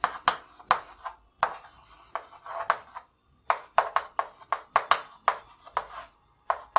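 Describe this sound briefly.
Chalk writing on a chalkboard.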